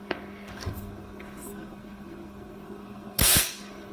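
Pneumatic staple gun firing once about three and a half seconds in, a sharp crack with a short hiss trailing off, as it drives a staple through the convertible top's rear-window material. A few faint handling clicks come before it.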